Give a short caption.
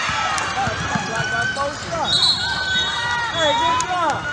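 Basketball sneakers squeaking on a hardwood gym floor amid players' voices.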